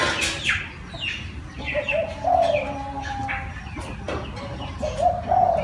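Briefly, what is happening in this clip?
Spotted doves cooing.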